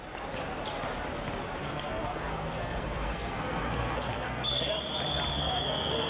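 Players' voices and the ball being kicked and bouncing on a hard court. Near the end a referee's whistle sounds one long steady blast, lasting about two seconds.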